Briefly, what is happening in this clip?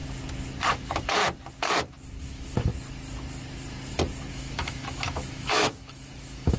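Hands working the wiring inside an opened Dometic Penguin rooftop RV air conditioner: small clicks and handling noises over a steady low hum.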